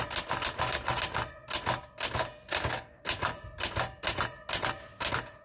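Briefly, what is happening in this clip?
A 1942 Remington Envoy portable typewriter being typed on, the alphabet struck key by key.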